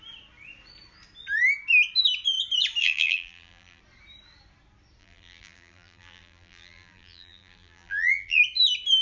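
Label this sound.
magpie-robin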